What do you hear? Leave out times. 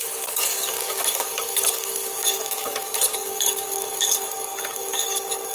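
A cooking spoon clinking and scraping against a nonstick pot as fried chicken pieces are lifted out of the oil: many short, irregular clicks over a faint steady hum.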